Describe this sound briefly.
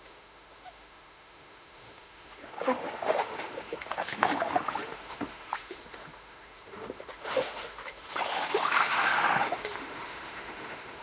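Canoe paddle strokes in calm river water: two spells of splashing and dripping.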